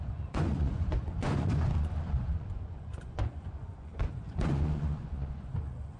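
30 cm shakudama aerial firework shells bursting in quick succession. Three loud booms about half a second, a second and a half, and nearly five seconds in, with smaller reports between them, each followed by a rolling rumble.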